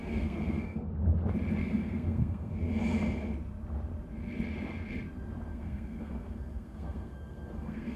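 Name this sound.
breathing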